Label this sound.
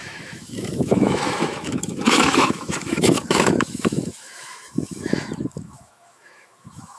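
handling noise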